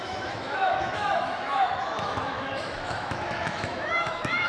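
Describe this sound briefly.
Basketball dribbling and bouncing on a hardwood gym court amid many overlapping shouting voices of players and spectators, echoing in a large hall.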